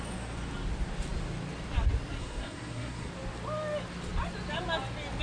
Soundscapes > Urban
walking on the street